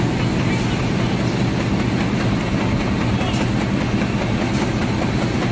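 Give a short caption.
A flexo folder gluer casemaker for corrugated boxes running: a loud, steady machine drone with a low hum.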